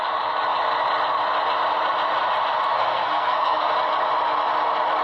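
Steady diesel engine sound from an HO-scale BNSF locomotive model, thin and with little bass, as the model rolls slowly along the track.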